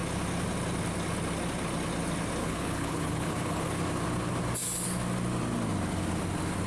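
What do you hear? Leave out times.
Diesel engine of a rear-loader garbage truck running steadily at the curb.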